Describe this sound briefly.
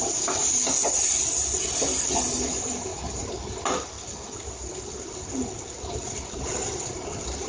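Onion-tomato masala sizzling as it fries in a nonstick pan, with a wooden spatula scraping and tapping against the pan while it is stirred.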